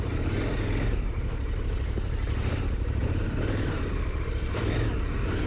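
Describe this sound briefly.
KTM 1290 Super Adventure R's V-twin engine running steadily at low revs while the bike is ridden off-road.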